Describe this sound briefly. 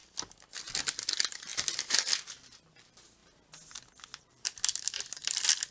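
Foil trading-card pack wrappers being torn open and crinkled, in several bursts of rustling with quieter gaps between.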